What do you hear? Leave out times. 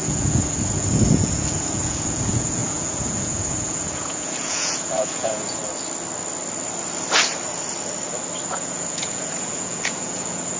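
Steady high-pitched chorus of insects on a summer evening shore.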